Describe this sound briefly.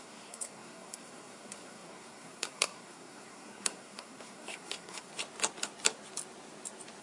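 Small screwdriver clicking and ticking on the screws and plastic midframe of an opened Nexus 5 smartphone as it is unscrewed, in irregular light clicks.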